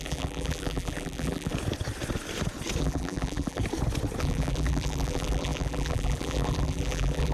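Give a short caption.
Mountain bike rolling over a dirt and leaf-covered trail: a steady rumble of tyres and wind on the microphone, with constant clattering knocks as the bike rattles over bumps.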